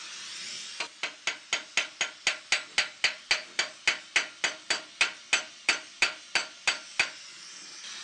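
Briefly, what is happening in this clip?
Gas torch flame hissing as it heats steel.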